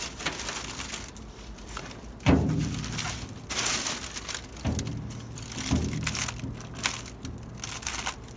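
Rubber window gasket being worked by gloved hands into the rear-window channel of a 1974 Chevy C10 cab. Irregular scuffing and rustling, with a few dull thumps against the cab: the loudest about two and a half seconds in, others near five and six seconds.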